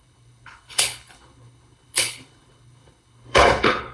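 Scissors cutting: three short, sharp snips a little over a second apart. The last snip is the loudest and carries a dull thump.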